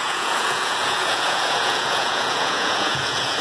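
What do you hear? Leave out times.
Lionel postwar O-gauge toy trains running on tubular three-rail steel track: a steady, even noise of motors and wheels.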